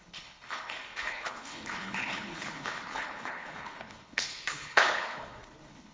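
Audience applauding, starting with scattered claps and building into steady clapping, with a few louder claps close by about four to four and a half seconds in.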